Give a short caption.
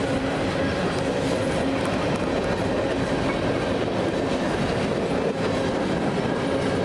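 Freight train's open-top hopper cars rolling steadily past, wheels clattering over rail joints and switches, with steady tones held over the clatter.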